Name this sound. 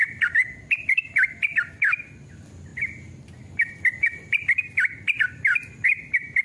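bulbul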